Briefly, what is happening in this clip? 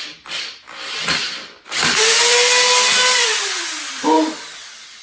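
Corded electric drill drilling through a 3D-printed plastic bracket into the wood, run in several bursts. The motor whine rises in pitch as it spins up, breaks into a few short blips.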